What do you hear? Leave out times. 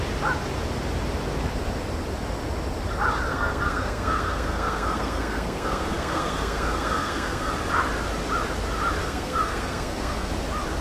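Crows cawing in quick repeated calls.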